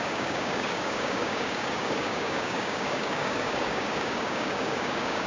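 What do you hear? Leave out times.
Shallow mountain river rushing over rocks and riffles: a steady rush of running water.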